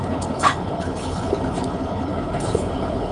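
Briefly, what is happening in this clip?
Several Union Pacific diesel-electric locomotives rolling slowly past, their engines running steadily, with scattered metallic clicks and clanks from wheels and couplers.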